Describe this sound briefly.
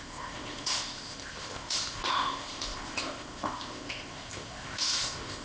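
A quiet room with four or so scattered light clicks and knocks.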